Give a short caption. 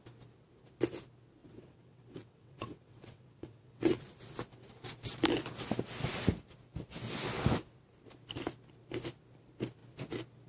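Bengal kitten scrabbling and clawing on a carpet-covered cat tower: an irregular patter of claw scratches and rustles in scattered flurries.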